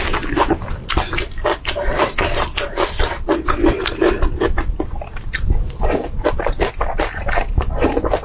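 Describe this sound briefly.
Close-miked mukbang-style eating: a steady run of crunchy bites and chewing.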